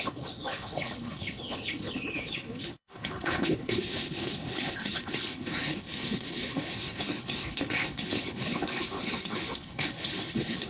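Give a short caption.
Chickens clucking, with many short, high, falling chirps in quick succession. After a cut, a steady run of sharp taps as chickens peck rice from a metal bowl.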